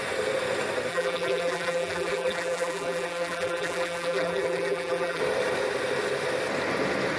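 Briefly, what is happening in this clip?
Myford Super 7B lathe running steadily at reduced spindle speed while an inserted-tip parting tool cuts into a steel bar lubricated with cutting fluid: an even machine hum with the noise of the cut over it.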